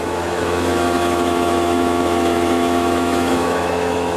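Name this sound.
outboard motor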